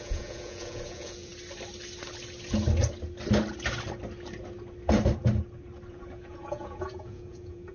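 Kitchen tap running, the water shutting off about three seconds in, followed by a few loud knocks and clatter. A steady hum runs underneath.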